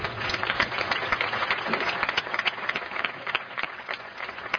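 Crowd applauding: a dense spread of hand claps that thins out near the end.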